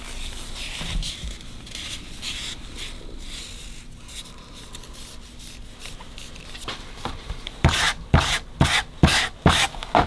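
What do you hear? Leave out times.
Newspaper rustling and crinkling as it is rolled and handled by hand.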